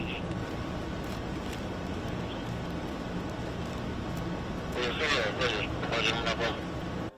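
Steady outdoor background noise with people's voices talking briefly near the end; it cuts off suddenly.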